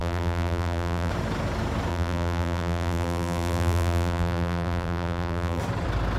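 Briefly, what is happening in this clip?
Scania truck's diesel engine running steadily, powering the hydraulics of its Hiab 220 C loader crane as the boom is raised and extended.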